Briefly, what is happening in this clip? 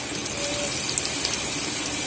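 Water pouring steadily from the inlet into the drum of a Consul 13 kg top-load washing machine loaded with jeans, splashing onto the wet clothes.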